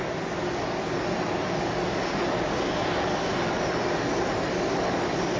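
Loud, steady rumble of a train in the station, slowly growing a little louder.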